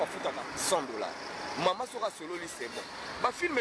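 A motor vehicle passing close by, its running noise under a man talking.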